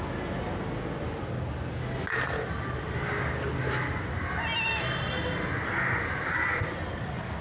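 Young kitten meowing, one clear pitched call about four and a half seconds in and fainter calls around it, with a single sharp tap on the hard floor about two seconds in and a small click near the end.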